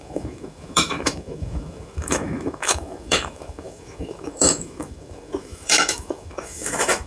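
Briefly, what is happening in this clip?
Close-miked chewing with wet mouth smacks and soft crunches, scattered through the quiet.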